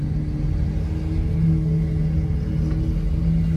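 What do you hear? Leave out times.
Lamborghini Aventador SV Roadster's V12 with a Capristo exhaust running at low revs, a deep steady drone.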